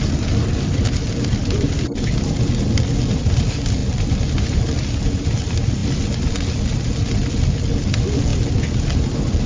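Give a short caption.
Wood fire burning in a fireplace: a steady hiss and crackle of burning logs over a low rumble, with a few small pops standing out.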